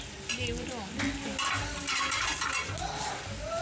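Rustling handling noise with a quick run of sharp clicks and knocks, and faint voices behind.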